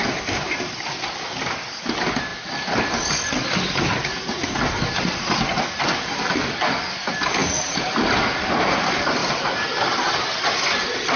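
Radio-controlled banger cars racing on a carpet track, with frequent sharp knocks and clatter as their plastic bodies crash into each other and the track boards, over voices in the hall.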